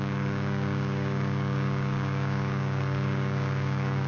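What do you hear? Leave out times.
Paramotor engine and propeller running at a steady high throttle.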